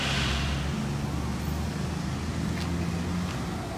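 A vehicle engine idling, a low steady hum, with a brief hiss in the first half-second.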